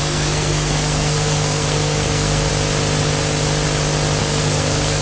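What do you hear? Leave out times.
Steady hiss with a low, constant hum: the background noise of the recording itself, with no other sound.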